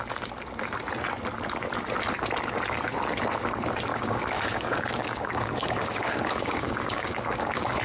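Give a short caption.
Pot of soup boiling on the stove: a steady bubbling with many small pops.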